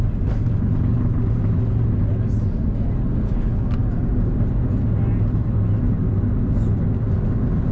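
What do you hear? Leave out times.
Cabin noise of an Airbus A330-900neo's Rolls-Royce Trent 7000 engines at takeoff thrust during the takeoff roll: a loud, steady low rumble.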